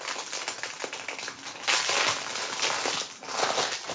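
Clear plastic packaging crinkling as a pair of markers is handled and unwrapped, loudest about two seconds in.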